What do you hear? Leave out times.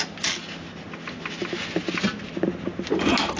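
Ratchet wrench clicking in short, scattered strokes as a hex-bit socket on an extension works the tight bolts of a car's inner CV joint flange.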